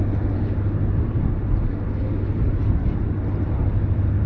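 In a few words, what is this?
engine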